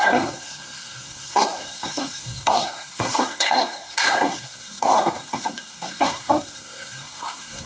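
Steel spoon stirring and scraping chopped okra around an aluminium pot, in irregular strokes about two a second, with the okra sizzling as it fries.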